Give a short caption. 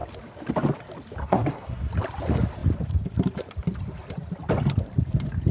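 Choppy sea water slapping against the hull of a small open fishing boat in irregular knocks, with wind buffeting the microphone.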